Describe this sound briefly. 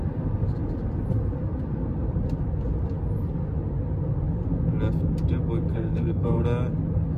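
Steady low rumble of road and engine noise inside a moving car's cabin at road speed.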